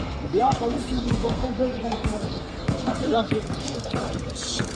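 A ball bouncing on a hard outdoor court surface, about eight sharp bounces spaced roughly two-thirds of a second apart, with voices between them.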